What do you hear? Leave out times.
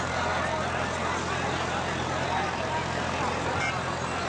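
Crowd babble at an outdoor kabaddi match over a low steady hum.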